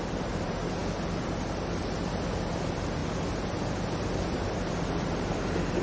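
A stream in spate after two days of rain: muddy floodwater rushing steadily and turbulently through its channel, an even, unbroken rush of water.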